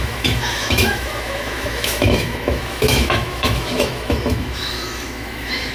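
A glass pan lid clinking and knocking against a frying pan as it is handled and set in place, a string of irregular light knocks, the loudest about two and three seconds in.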